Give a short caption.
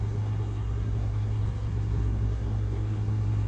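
A steady low machine hum, unchanging throughout, with a few short clicks.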